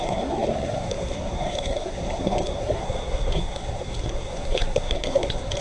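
Underwater sound picked up by a submerged camera: muffled water movement with a low rumble and scattered sharp clicks and crackles.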